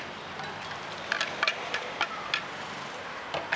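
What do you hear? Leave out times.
A metal ladle and bowls clinking and knocking in irregular, sharp strikes as noodle soup broth is ladled from a stock pot and poured into bowls, over a steady low background hum.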